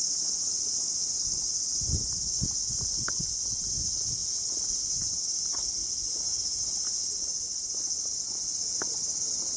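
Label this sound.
cicada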